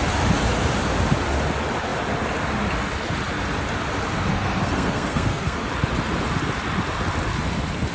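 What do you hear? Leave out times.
Wind rushing over the phone's microphone, mixed with the hiss of car tyres on a wet road.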